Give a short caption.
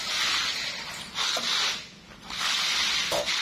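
A wooden straightedge and hand float scraping and rubbing across freshly poured wet concrete in repeated back-and-forth strokes as the surface is levelled, with a few brief pauses.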